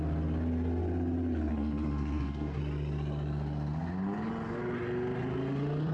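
Car engine pulling away: a steady engine note for about four seconds, then rising as it revs up, cutting back sharply near the end as the throttle is lifted.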